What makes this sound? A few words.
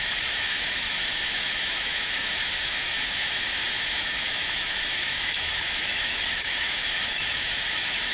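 stream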